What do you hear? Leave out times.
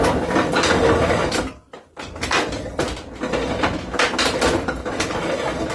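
Hand-worked reaming bench: a reamer turning inside a steel rifle barrel bore, with a continuous metallic scraping and rattling that pauses briefly a few times.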